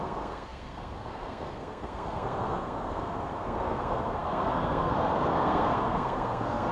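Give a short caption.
Wind rushing over an action camera's microphone during a paragliding flight.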